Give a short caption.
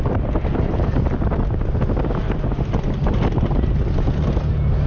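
Heavy wind buffeting on the microphone of a GoPro on an open-top Jeep Wrangler driving across sand, with the Jeep's engine running steadily underneath.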